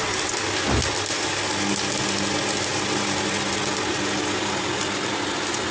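Chicken kebab sizzling in shallow hot oil in a non-stick frying pan: a steady frying hiss with small crackles, and a low thump about half a second in.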